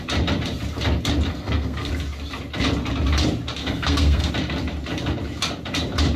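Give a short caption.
Cleaning a glass shower enclosure by hand: the panels and door knock and rattle irregularly in their frame as they are scrubbed, with a cloth rubbing on the glass.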